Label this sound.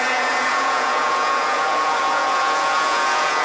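drone music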